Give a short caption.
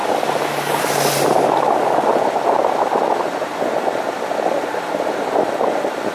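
Wind buffeting the microphone of a camera mounted on the outside of a moving car, a loud, uneven rushing that mixes with road noise.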